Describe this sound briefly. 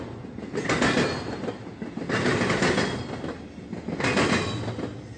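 Steel wheels of a passing intermodal freight train clattering over a railroad diamond crossing.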